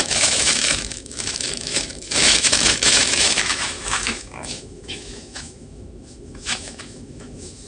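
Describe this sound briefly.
Plastic shrink wrap being torn and crumpled off a CD case.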